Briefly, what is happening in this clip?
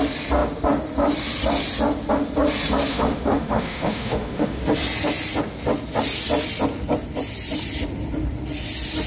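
1889 Baldwin 2 ft gauge steam locomotive working slowly.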